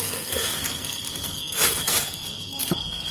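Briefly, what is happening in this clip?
Night insects, likely crickets, keep up a steady high-pitched chirring.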